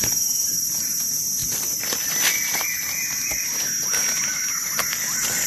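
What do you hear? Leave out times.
A steady high-pitched chorus of forest insects, with faint rustling of dry leaves and light clicks as small wild mushrooms are cut from the leaf litter with a knife.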